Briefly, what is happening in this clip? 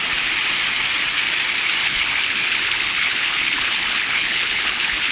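Small waterfall: a thin stream of water falling down a rock face and splashing into a shallow pool, a steady, even hiss.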